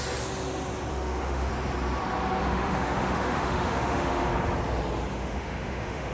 Sound effects > Vehicles
Sun Dec 21 2025 (6)
highway, road, truck